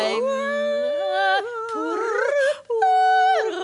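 Wordless improvised singing and humming: long held and sliding notes, at times two voices overlapping, a low steady note under a higher gliding one, with a fast wavering trill near the end.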